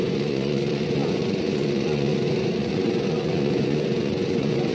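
Passenger ship's engines running with a steady, even drone as it comes alongside the quay to berth.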